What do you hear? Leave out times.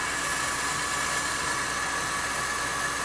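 SNCF diesel shunting locomotive 69292 idling steadily, a continuous engine hum with a steady high whine.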